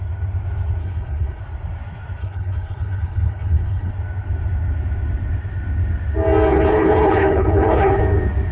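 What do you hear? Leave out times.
Norfolk Southern oil train approaching and passing. The diesel locomotives' rumble builds.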